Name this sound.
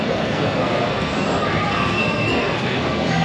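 bus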